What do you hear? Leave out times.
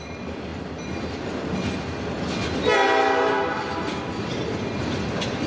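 Diesel freight locomotive passing.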